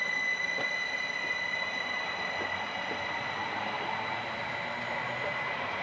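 A Class 745 electric multiple unit passing at speed: steady wheel-on-rail rushing with a few faint clicks, under a steady high whine that fades over the last couple of seconds.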